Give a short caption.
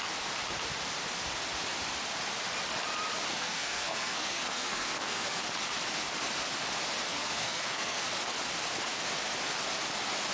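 Rushing water of a waterfall and its stream.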